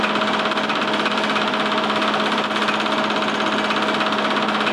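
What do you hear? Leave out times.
Small film projector running, a steady mechanical whirr with a constant hum that does not change.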